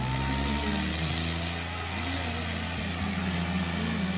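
Tractor diesel engines, a John Deere 5050D and a New Holland 3630, running hard under full load as they pull against each other. They make a steady, heavy drone.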